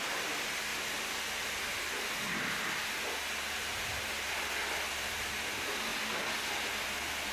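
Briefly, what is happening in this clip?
High-pressure car-wash lance spraying water onto a car's body: a steady hiss, with a low hum underneath.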